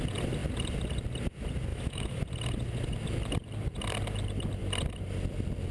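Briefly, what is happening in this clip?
Onboard sound of a vehicle driving through a road tunnel: a steady low engine drone under road and wind noise.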